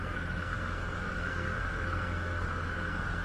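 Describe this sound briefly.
Robin DR400 light aircraft's piston engine and propeller droning steadily in flight, heard from inside the cockpit as a constant low hum with a higher buzz over it.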